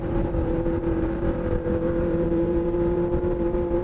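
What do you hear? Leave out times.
Honda CB600F Hornet's inline-four engine running under way with a loud aftermarket exhaust, the note climbing as it accelerates.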